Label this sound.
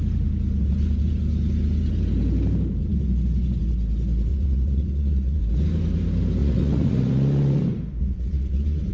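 truck engine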